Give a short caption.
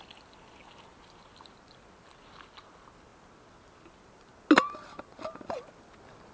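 Water poured from a stainless steel bottle into a steel camp cup of Labrador tea leaves, a soft trickle.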